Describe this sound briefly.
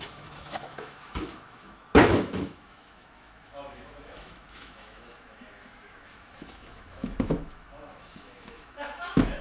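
Cardboard case and shrink-wrapped card boxes being handled on a table: sliding, scraping and rustling, with several knocks.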